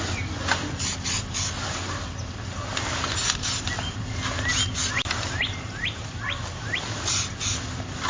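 Aerosol spray-paint can fired in short hissing bursts, several of them a second or more apart. A small bird chirps a few times in the middle.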